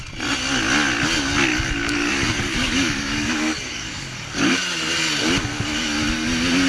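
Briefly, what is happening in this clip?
Motocross bike engine revving hard and easing off again and again.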